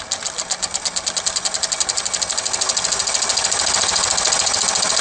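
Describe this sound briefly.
Film projector running with a rapid, even mechanical clatter.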